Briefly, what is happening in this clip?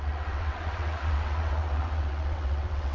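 An MBTA commuter train passing close by. A deep low rumble builds and peaks as the head end comes through.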